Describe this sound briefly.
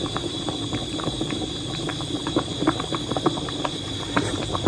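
A pot of soup bubbling on the boil.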